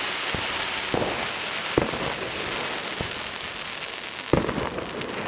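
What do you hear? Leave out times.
Aerial firework shells bursting: a steady, dense rushing noise like rain from the burning stars, broken by several sharp bangs.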